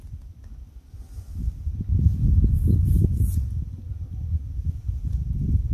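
Low, uneven rumble of wind on the microphone, growing louder about one and a half seconds in.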